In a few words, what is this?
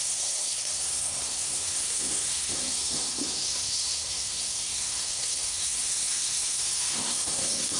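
sizzling steak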